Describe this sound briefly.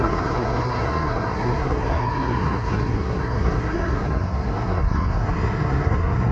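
Airbus A330-300's Rolls-Royce Trent 700 turbofans running at high power as the airliner lines up and rolls away down the runway for takeoff.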